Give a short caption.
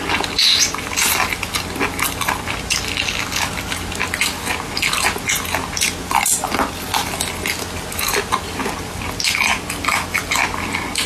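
A person biting and chewing Sichuan-pepper chicken feet.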